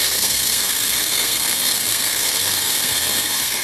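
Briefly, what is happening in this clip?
Black+Decker mini food chopper running, its motor and blade whirring as dry wheat berries are ground inside toward flour.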